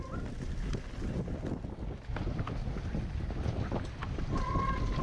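Wind buffeting a GoPro action camera's microphone as a mountain bike rolls fast down a dirt forest trail, with the rattle and knocks of the bike over the rough ground. A steady high squeal comes in near the end.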